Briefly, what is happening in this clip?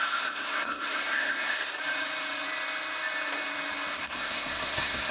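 Electric arc welding of a steel rod onto a steel pipe: a steady crackling hiss with scattered sharp clicks.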